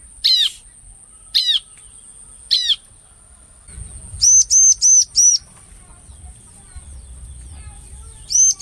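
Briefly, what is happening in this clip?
A bar-winged prinia (ciblek) calling from a cage.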